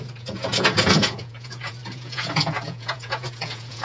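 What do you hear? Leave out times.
Coturnix quail shuffling and pecking on a wire-mesh cage floor: scattered light taps and scratches, a few louder than the rest, over a steady low hum.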